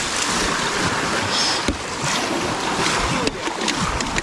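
Whitewater rushing and splashing around a kayak running a river rapid, a steady loud churn of water. A run of short sharp splashes and knocks comes in the last second.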